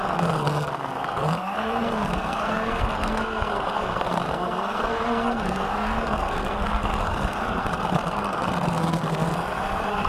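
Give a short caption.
Racing go-kart engine at full race pace, heard from onboard.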